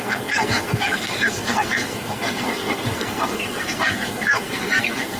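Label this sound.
goose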